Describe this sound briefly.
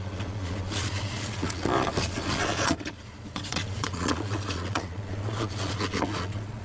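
Plastic dash trim panel above the steering column being pulled free by a gloved hand: a handful of sharp clicks and snaps as its snap-in clips let go.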